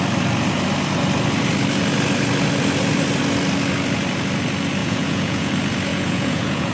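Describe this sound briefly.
Diesel engine of a mobile wood chipper-shredder running steadily.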